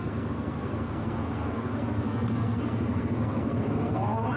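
A low steady rumble, and about four seconds in a domestic cat starts a rising, drawn-out yowl: the angry caterwaul of a cat squaring up to another cat.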